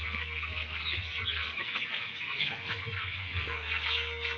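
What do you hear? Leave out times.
A large flock of 20-day-old broiler chickens peeping and cheeping continuously in a dense chorus. A low rumble comes and goes underneath.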